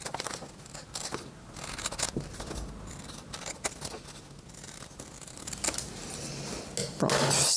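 Scissors cutting through stiff brown kraft paper: a run of short, irregular snips with some rustling of the paper as it is turned.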